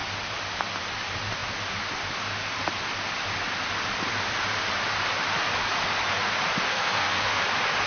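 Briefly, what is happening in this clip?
Small mountain waterfall rushing down a rock face.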